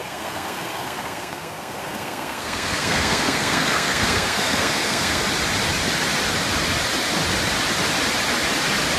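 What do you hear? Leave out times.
Acquafraggia waterfall and the rocky cascading stream below it.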